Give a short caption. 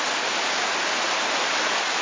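River rapids rushing: fast whitewater pouring over rocks in a steady, loud rush, with slight shifts in tone a few times.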